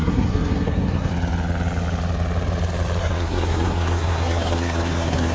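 Water-drop helicopter flying low overhead: a loud, steady rotor and engine drone with a deep hum, a faint whine slowly falling in pitch through it.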